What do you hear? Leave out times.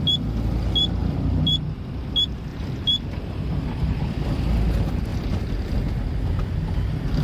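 A container lorry's diesel engine running as heard inside the cab while the truck creeps forward.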